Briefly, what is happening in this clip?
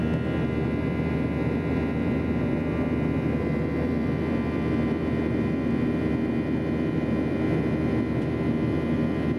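Cabin noise of a Boeing 737-800 in flight: the steady drone of its jet engines and airflow, with several steady whining tones.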